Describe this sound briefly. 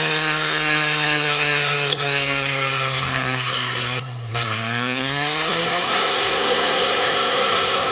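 Ford Escort's engine held at high revs in a tyre-smoking burnout.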